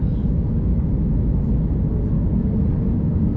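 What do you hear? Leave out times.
Steady low rumble of an Airbus A321's engines and rushing air, heard from inside the passenger cabin on approach to landing.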